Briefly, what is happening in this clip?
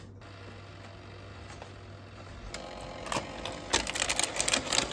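Parchment paper rustling with light knocks as dough is slid into a small oven toaster and its door closed.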